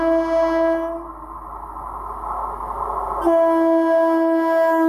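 Indian Railways EMU local train sounding its horn: a steady blast that ends about a second in, then the train's running noise, then a second horn blast from about three and a half seconds in.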